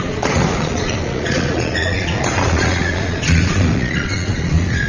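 Badminton rackets striking a shuttlecock during a rally: three sharp hits, one near the start and two more about a second apart midway through, ringing in a large hall.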